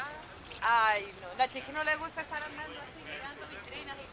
Jackson Heights, Queens, NY, USA - Roosevelt Jackson Heights Station
Roosevelt Jackson Heights Station: exiting the 7 train then walking down Roosevelt Ave. Binaural recording using H4n and soundman binaural microphone.